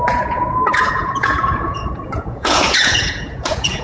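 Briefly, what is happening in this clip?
Badminton rally.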